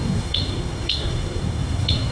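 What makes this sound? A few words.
Geiger counter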